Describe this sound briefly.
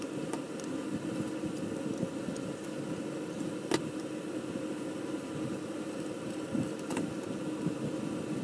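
Steady mechanical hum of a workshop room, with a few light clicks and taps of small plastic model parts and pliers being handled.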